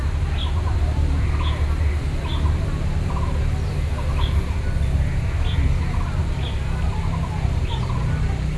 Hutoushan Park - Birdsong
Birdsong, Sony PCM D50 + Soundman OKM II